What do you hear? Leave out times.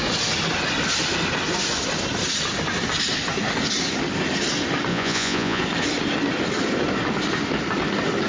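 Dubbed recording of a full-size steam train passing.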